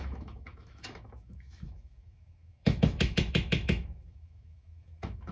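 Quick run of sharp taps on a small tool as the trigger housing pin is driven into a Glock 19's polymer frame, with a few more taps near the end and softer handling of the parts before them.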